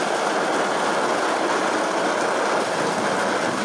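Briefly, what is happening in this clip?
Storm wind and heavy rain.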